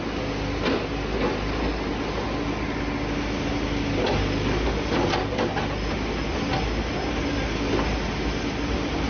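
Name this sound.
backhoe loader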